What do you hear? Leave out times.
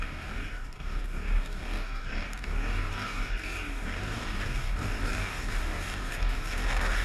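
ATV engine running under throttle, its pitch rising and falling as it is revved through deep snow.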